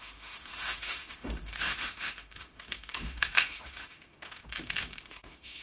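Irregular scratchy rubbing and rustling as a foam tombstone decoration is pressed and shifted against a closet door, held on with Velcro strips, with a couple of soft bumps.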